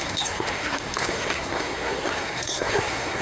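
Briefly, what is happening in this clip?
Light metallic jingling of small metal pieces, in short scattered clinks, over soft walking sounds.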